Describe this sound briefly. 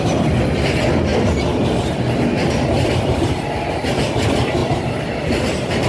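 A long freight train of covered wagons and tank wagons passing close by on the near track.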